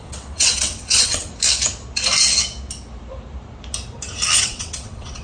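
Several short bursts of metal clinking and rattling as hand tools are fitted and worked on a coil-spring compressor clamped to a motorcycle rear shock absorber.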